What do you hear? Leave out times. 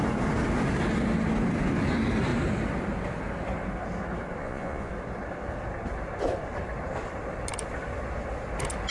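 Model train running past on metal track.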